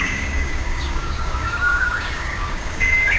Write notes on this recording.
BIRDS - sound installation by Ludomir Franczak during Survival 2011